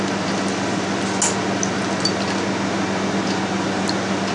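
Soft wet squelches and small splashes of a stretched chechil cheese strand being worked by gloved hands in a glass bowl of cold water to cool and set it, with one sharp click about one and a half seconds in, over a steady low hum.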